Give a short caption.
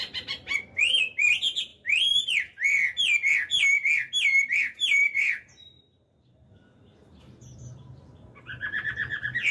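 Chinese hwamei singing.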